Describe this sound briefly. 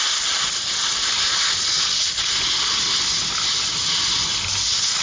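Snowboard riding down a groomed slope: a steady hiss of the board sliding and carving over the snow, mixed with air rushing past the pole-mounted camera's microphone.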